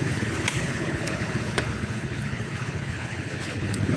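Steady low rumble of an engine running in the background, with a few faint light clicks.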